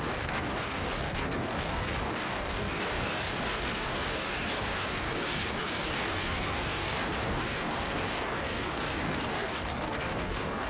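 Wind rushing over the microphone of a rider-mounted camera during a fast mountain-bike descent on snow: a loud, steady noise with no let-up.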